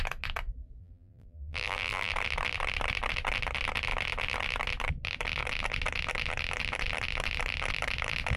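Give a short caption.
Fast typing on a Feker Galaxy80 mechanical keyboard with Feker Marble White linear switches and PBT MDA-profile keycaps.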